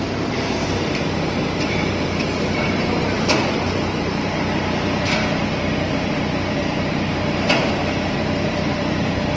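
Mobile crane's diesel engine running steadily during a truss lift, with three short sharp knocks, about 3, 5 and 7 seconds in.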